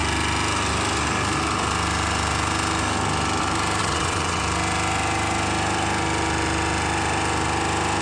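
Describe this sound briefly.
A 2000-watt Chinese portable generator's small single-cylinder petrol engine running steadily at close range, making a noise that its owner finds strange.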